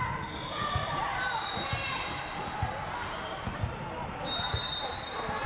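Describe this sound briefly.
Volleyball play in a large, echoing gym.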